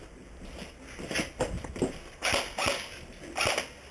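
Umarex UMP .45 airsoft electric gun with silencer firing single shots: a few faint knocks, then three sharp cracks in the second half, two close together and one about a second later.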